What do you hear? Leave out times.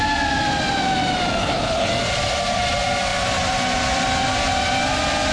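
Small FPV quadcopter's brushless motors and propellers whining in flight: several close tones that waver gently up and down with the throttle, over a low wind rumble.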